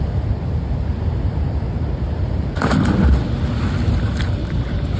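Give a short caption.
Wind rumbling steadily on the microphone.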